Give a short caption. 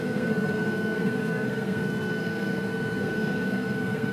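An airliner's engines running at taxi power, heard from inside the cabin. There is a steady hum with a steady high whine running through it.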